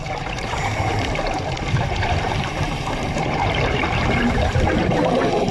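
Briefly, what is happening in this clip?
Scuba diver's breathing heard underwater.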